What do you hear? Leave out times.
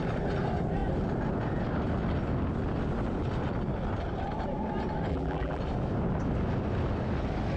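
Boomerang shuttle roller coaster heard from on board: a loud, steady rush of wind and train noise as it runs the course.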